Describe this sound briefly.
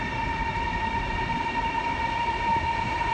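CRH high-speed electric train running through a station.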